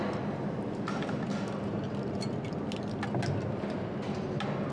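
Assembly-line ambience: a steady machinery hum with scattered sharp clicks and clacks of parts being handled, a small cluster of them a little past three seconds in.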